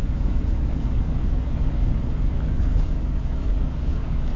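Steady low rumble of a 31-foot RV's engine and tyres on the road, heard from inside the cab while driving.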